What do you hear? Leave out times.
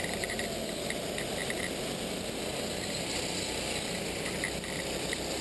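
Go-kart running at speed on a track, its engine note rising and falling through the corners, heard from the driver's seat under heavy wind noise.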